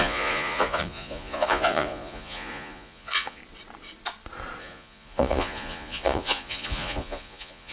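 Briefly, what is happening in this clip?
Sheet-metal offcuts clinking, scraping and sliding against each other as they are picked through by hand in a steel drawer: scattered light clicks and rattles.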